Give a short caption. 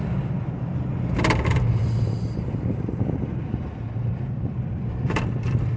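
Road noise of a vehicle driving: a steady rush of tyres and wind over a low engine hum.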